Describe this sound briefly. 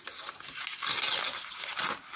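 Handmade paper surprise packet being torn open along its notch and unfolded: several separate rips of thin paper, with crinkling in between.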